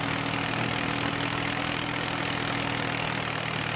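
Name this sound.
thresher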